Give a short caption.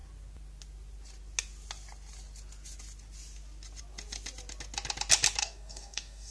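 Paper sachet of baking powder crinkling and crackling as it is shaken out over flour.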